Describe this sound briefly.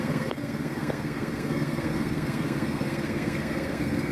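Steady street noise of motorbike and vehicle engines running, with some voices.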